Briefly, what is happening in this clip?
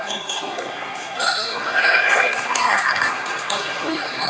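Basketball bouncing on a hardwood gym floor, with many short sharp strikes throughout, over the voices of players and spectators in the gym.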